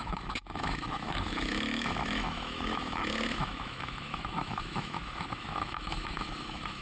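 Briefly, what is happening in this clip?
KTM enduro dirt bike engine running under constantly changing throttle on rough trail, heard from the rider's helmet camera.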